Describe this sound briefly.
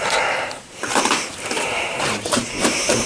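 Someone clambering up old wooden steps crusted with ice and snow: scattered knocks, scrapes and crunches of boots and knees on the boards and ice.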